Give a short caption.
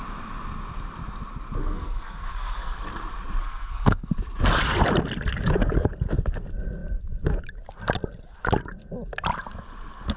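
Sea water sloshing and lapping against a rock ledge.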